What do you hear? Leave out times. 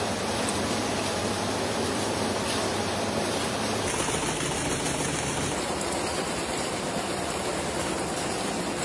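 Automatic matchbox-filling and match-making machinery running: a loud, steady mechanical din that changes abruptly several times.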